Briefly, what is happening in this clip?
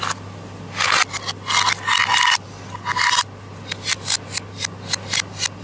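Plastic toy fruit halves being cut with a plastic toy knife and pulled apart along the seam.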